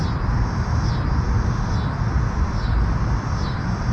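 Outdoor background: a steady low rumble with a faint high chirp that repeats a little more than once a second, like an insect calling.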